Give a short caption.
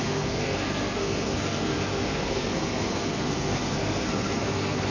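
Steady loud hissing rush of industrial blasting and paint-line equipment.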